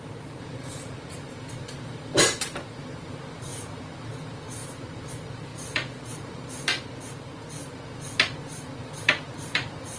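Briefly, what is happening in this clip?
Hand vegetable peeler scraping down a carrot in repeated short strokes, with a few sharper knocks of the peeler and carrot.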